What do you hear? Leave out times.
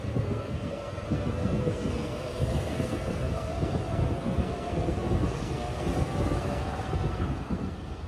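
Electric commuter train passing close by.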